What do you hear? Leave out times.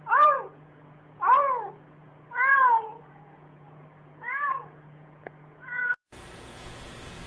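A cat meowing in a moving car over steady road noise.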